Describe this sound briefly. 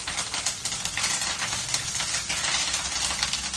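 Fresh fenugreek leaves frying in a hot-oil tempering in a nonstick pan, stirred with a silicone spatula: a steady sizzle thick with fine crackles.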